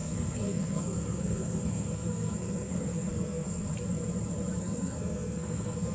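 Steady high-pitched drone of insects, with a steady low rumble beneath it.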